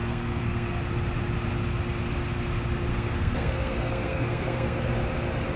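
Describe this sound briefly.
A steady low mechanical hum, like a machine running at an even pace, with no distinct knocks or calls standing out.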